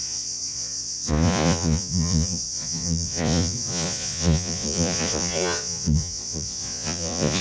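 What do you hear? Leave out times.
Steady, high, pulsing insect chorus, with scattered knocks and thumps from gear being handled in a small boat.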